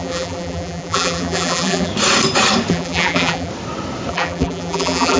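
Dry rubbing and scraping as hands handle and turn an old metal EGR valve tube with worn corrugated heat shielding on cardboard, in several short spells.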